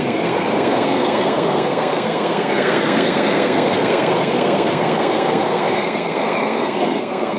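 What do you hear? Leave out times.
Handheld kitchen gas burner (blowtorch) flame rushing steadily as it sears the skin of hairtail fillets.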